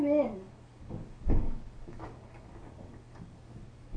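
Thuds and knocks on a wooden apartment door, one heavy thud about one and a half seconds in, louder than the rest, with lighter knocks around it. A person's voice ends about half a second in.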